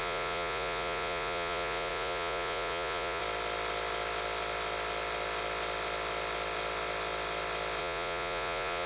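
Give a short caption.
A Milwaukee air pump runs steadily with an even motor whine. It is pumping against about 110 to 116 PSI to inflate a Tesla Model S's sagged front air suspension, which is rising only slowly.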